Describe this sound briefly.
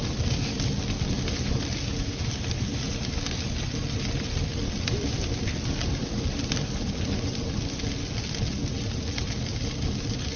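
Wood fire burning in a fireplace, crackling steadily: a dense run of small pops and snaps over a soft hiss.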